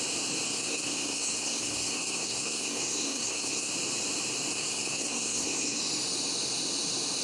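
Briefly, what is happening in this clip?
Steady airflow hiss from a hot-air preheater blowing up from under a circuit board to reflow a connector's solder.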